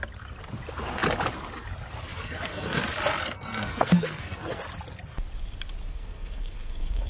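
Water splashing and sloshing against the boat as a hooked tarpon thrashes at the surface beside the hull, with a few sharper splashes. About five seconds in, the sound changes abruptly to a steady low wind rumble on the microphone.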